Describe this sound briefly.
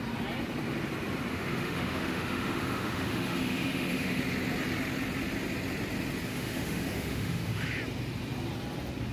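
Diesel engines of large tour buses running steadily at idle or crawling close by, with people's voices talking in the background.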